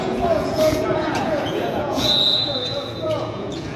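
Echoing gym ambience: players' and spectators' voices carry in the hall, with a volleyball bouncing on the hardwood floor. A short, high, steady squeak sounds about two seconds in.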